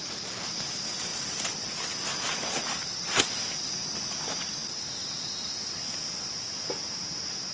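Insects trilling steadily in a high-pitched drone. Over it, the nylon fabric of a tent rustles as it is pulled out of its carry bag and handled, with a sharp click about three seconds in and a smaller one near the end.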